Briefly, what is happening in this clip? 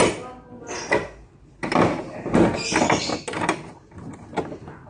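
Irregular metallic clicks, clinks and knocks of a 14 mm spanner working the bolts that fasten TV wall-bracket arms to the back of a TV.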